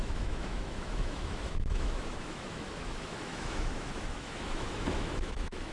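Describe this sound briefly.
Ocean waves breaking and whitewater washing over rocks, with strong wind buffeting the microphone.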